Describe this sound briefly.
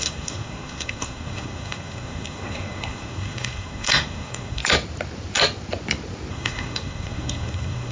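Glossy slime squeezed and stretched by hand: sticky crackling and small pops in irregular clusters.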